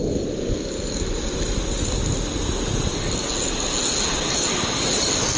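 Spinning fishing reel being cranked steadily, its gears and rotor giving a steady high whirring whine while winding in line on a hooked fish. Underneath is a low rumble of wind and surf on the microphone.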